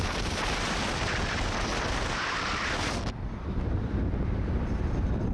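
Wind rushing over the microphone of a camera riding in a moving car, over the low rumble of the car on the road. The loud rushing hiss drops away suddenly about three seconds in, leaving the low rumble.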